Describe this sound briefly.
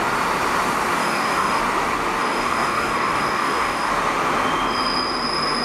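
Rubber-tyred metro train running along the platform with a steady rushing noise.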